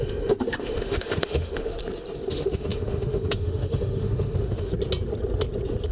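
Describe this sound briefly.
Muffled underwater sound: a steady low hum with many scattered clicks and rattles, among them the bubbling exhaust of a diver breathing on a twin-hose regulator.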